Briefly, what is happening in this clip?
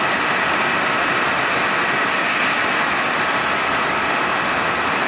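Automatic arc-welding torch welding the seam of a transformer corrugated fin, a steady hiss with a faint high whine.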